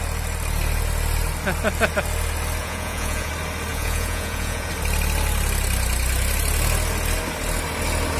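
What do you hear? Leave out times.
Massey Ferguson 241 tractor's diesel engine running steadily under load as it pulls a disc harrow through banana stalks.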